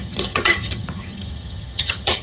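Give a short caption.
Scattered small metallic clicks and clinks of oboe keys and their pivot rod being handled as the right knuckle keys are taken off the top joint.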